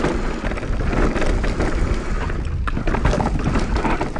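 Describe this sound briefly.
Mountain bike descending a bike-park trail: tyres rolling over dirt and rocks with constant rattling knocks from the bike, over a low rumble of wind on the camera's microphone.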